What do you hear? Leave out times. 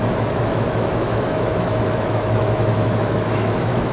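Steady room noise: an even hiss with a low hum and a faint constant mid-pitched tone, unchanging throughout.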